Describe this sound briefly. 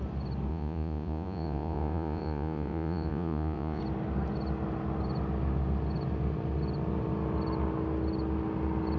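Percival Provost's radial piston engine and propeller together with the BAC 167 Strikemaster's jet engine, flying overhead in formation.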